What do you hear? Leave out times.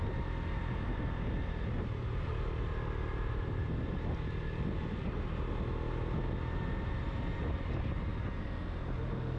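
Motorcycle engine running under way, its pitch rising and falling several times as the rider accelerates and eases off, over a steady rush of wind on the microphone.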